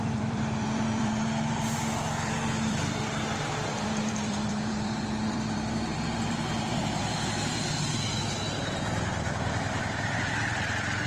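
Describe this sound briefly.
Heavy lorry tractor units' diesel engines running as they pull away and pass close by.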